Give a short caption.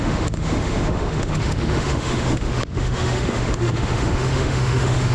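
Fishing boat running at speed through choppy sea: a steady engine drone under heavy wind buffeting the microphone and the rush of spray and wake along the hull.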